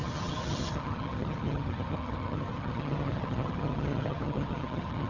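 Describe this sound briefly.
Class 91 electric locomotive pulling its train away at low speed, a steady electric hum over the low rumble of wheels on rail.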